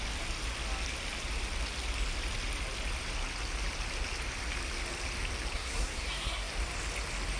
Wolfheze, Netherlands - Vallende Eikels
Acorns falling in the woods near Wolfheze. Stream, wind in trees, voices, motorway traffic in background